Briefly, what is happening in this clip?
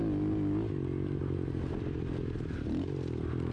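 Pit bike's single-cylinder engine revving up and down as it is ridden on a dirt trail, its pitch climbing and dropping several times with the throttle and gear changes.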